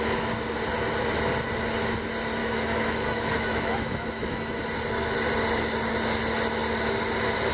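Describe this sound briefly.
Steady mechanical hum from a berthed ferry's machinery: an even drone with several steady higher tones over it, running without change.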